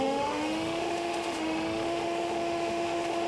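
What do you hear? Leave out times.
Drift car engine revving hard, its pitch swinging up and down again and again as the car slides with its tyres spinning and squealing.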